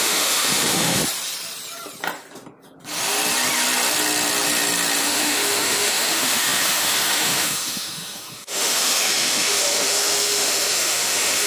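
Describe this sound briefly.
A drill press runs steadily at a moderate level as its bit bores into a small wood block.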